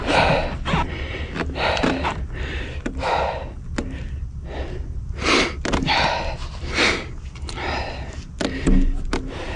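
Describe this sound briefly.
Mountain bike rider breathing hard while pedalling a dirt trail, over a steady low rumble from the ride.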